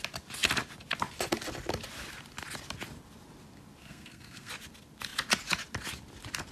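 Glossy booklet pages being turned by hand, with the paper rustling and crinkling. It comes in two flurries, about half a second in and again about four and a half seconds in.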